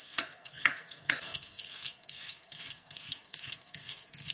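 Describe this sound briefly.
Hand peeler scraping down a raw carrot in quick, repeated strokes. This follows a stretch of steady, even noise.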